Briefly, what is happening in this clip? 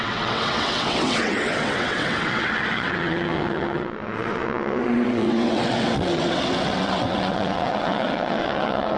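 Camouflaged Corvette C8 ZR1 prototype's 5.5-litre turbocharged LT7 V8 at speed on a race track, passing and pulling away.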